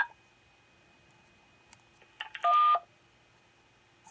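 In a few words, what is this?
DTMF keypad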